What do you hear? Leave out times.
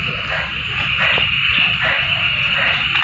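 Night chorus of frogs croaking in a steady repeating rhythm over a constant high-pitched insect drone, with a few faint clicks.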